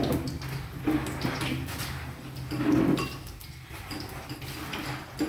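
Spoon clinking and tapping in a small bowl and against a metal wok, in irregular short knocks over a low steady hum.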